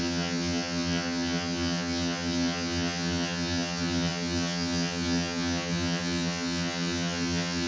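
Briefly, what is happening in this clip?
Small gas-engine pressure washer running steadily.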